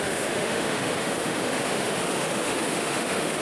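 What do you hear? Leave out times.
River rapids rushing over rocks, a steady, unbroken rush of fast water.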